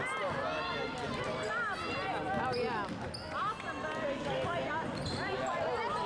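Basketball game on a hardwood gym floor: many short, sharp squeaks of sneakers as players run and cut, with the ball bouncing, over spectators' chatter.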